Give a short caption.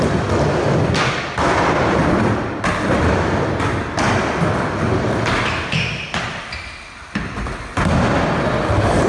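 Skateboard wheels rolling and rumbling across ramp and bowl surfaces in repeated runs that swell and fade. Several sharp thuds come where the board hits or lands on the ramp.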